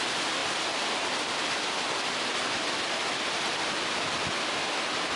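A steady, even hiss with no distinct sounds standing out of it.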